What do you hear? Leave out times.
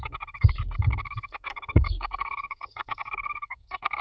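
Barn owl chicks giving a rasping, rapidly pulsing begging call, almost continuous with two short breaks, over dull low thumps.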